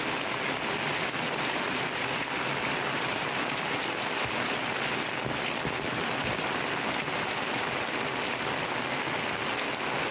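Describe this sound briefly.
Steady heavy rain falling on the ground, puddles and plants, a dense even hiss.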